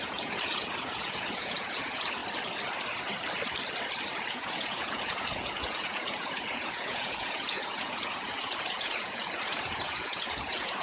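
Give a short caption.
Fast-flowing woodland stream rushing over rocks and small cascades.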